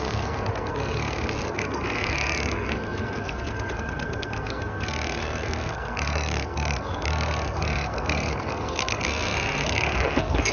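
Cicada held between the fingers, giving a buzzing rattle that swells and fades several times over a steady noise.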